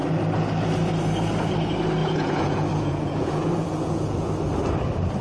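A vehicle engine running steadily at a low idle-like pitch.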